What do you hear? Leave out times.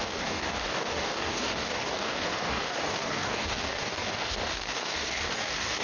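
Heavy rain falling steadily, with water streaming off a shelter roof's edge.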